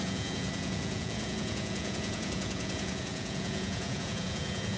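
Helicopter in flight heard from inside the cabin: a loud, steady low rumble of rotor and engine with a fast even beat and thin steady high-pitched whines on top.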